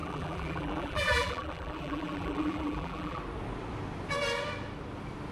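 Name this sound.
car horn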